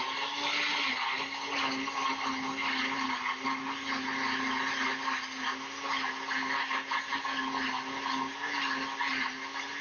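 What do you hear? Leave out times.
Countertop blender motor running at speed, blending a smoothie of frozen fruit.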